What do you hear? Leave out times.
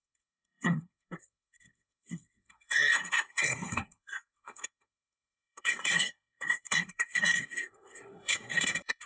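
Metal clinks and rattles of steel bolts being dropped into and turned in the cast-iron gearbox top cover of a Mahindra Arjun 555 DI tractor with a spanner.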